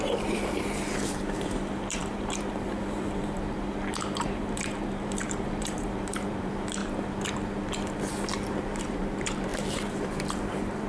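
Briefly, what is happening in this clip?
A person eating baked pasta close to the microphone: chewing and mouth sounds with irregular clicks of a plastic spoon against a foil tray.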